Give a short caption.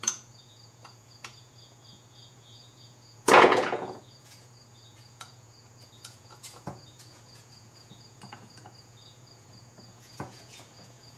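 Screwdriver and metal carburetor parts being worked on a Mikuni carburetor rack as its tight mounting bracket screws are loosened: scattered faint clicks and taps.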